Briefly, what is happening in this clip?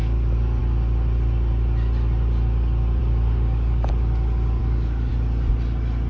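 Steady low mechanical hum, even throughout, with a few faint clicks.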